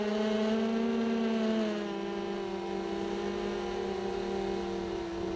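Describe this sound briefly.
FPV racing quadcopter's brushless motors and propellers whining, heard on board. The pitch keeps rising and falling with the throttle.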